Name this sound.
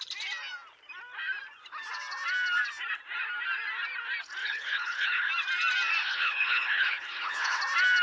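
geese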